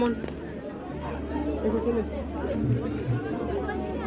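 People talking around the microphone, with a steady low rumble underneath from about a second in.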